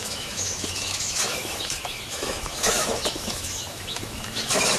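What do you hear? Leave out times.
Traxxas E-Maxx electric RC monster truck driving slowly on asphalt, its tyres scuffing and crunching grit in several short bursts as it moves off and turns.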